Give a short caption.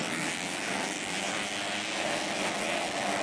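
Several modified underbone race motorcycles on a dirt track, their engines running at high revs together, the pitch rising and falling as the riders accelerate and jump.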